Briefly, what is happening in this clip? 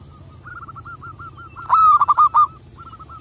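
Zebra dove (merbok) cooing.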